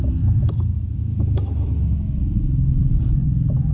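A loud, steady low rumble like an engine running, with a few sharp clinks of a metal spoon and hands against plates.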